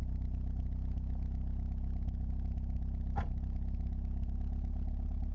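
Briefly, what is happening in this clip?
Opel Calibra Turbo's turbocharged four-cylinder engine heard through an aftermarket universal exhaust silencer.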